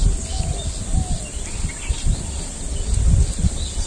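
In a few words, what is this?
wind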